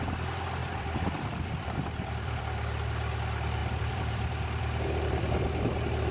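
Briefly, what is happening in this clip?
Long-tail boat engine running steadily under way, with water and wind rushing past the hull.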